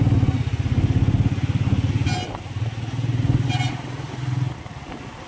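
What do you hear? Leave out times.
Motorcycle engine running under way, heard from the rider's seat as a steady low pulsing.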